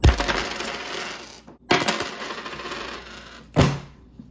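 Coins dropped onto a hard tabletop, jingling and scattering, twice in a row, each spill dying away over about a second and a half, then one sharp hit near the end.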